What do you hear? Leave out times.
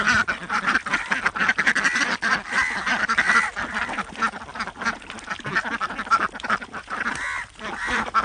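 A flock of domestic ducks quacking nonstop as they crowd in to feed on fish heads and guts.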